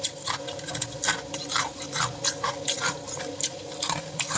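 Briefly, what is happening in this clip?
Freezer frost crunching and crackling in quick, irregular bursts as chunks are broken off and bitten, over a steady low hum.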